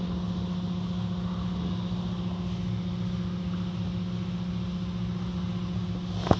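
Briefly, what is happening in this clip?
Automatic car wash heard from inside the car: water spraying and cloth strips and brushes washing over the car, over a steady low hum.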